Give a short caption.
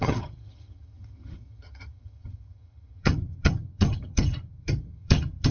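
A hammer driving a punch against a fire extinguisher's brass valve head held in a vise, to knock a part off.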